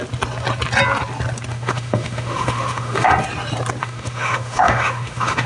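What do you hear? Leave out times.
A wooden spoon stirring and scraping through a boiling coconut milk and condensed milk fudge mixture in an aluminium pot.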